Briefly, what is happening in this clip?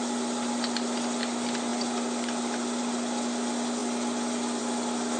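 Grizzly G0602 bench lathe running with its spindle turning a steel bar, a steady hum with one strong low tone. A tangential shear tool is taking a light finishing cut on 12L14 leaded steel, lubricated with lard and moly-D.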